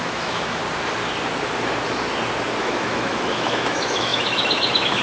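Steady outdoor background noise in woods. Near the end, one songbird phrase: a quick run of high notes stepping down in pitch.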